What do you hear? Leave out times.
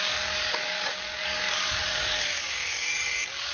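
Angle grinder with an abrasive cut-off disc cutting through square steel tube in several passes. Its motor whine sags as the disc bites.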